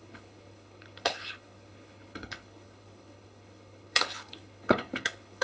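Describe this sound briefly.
A spoon scraping and knocking against a non-stick frying pan and the plates while the pan is emptied onto toast.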